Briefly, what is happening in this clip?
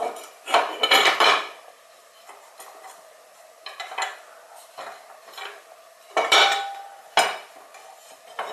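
Metal hand tools and parts clinking and knocking in short, irregular taps as bolts on a motorcycle exhaust are worked loose with sockets and wrenches.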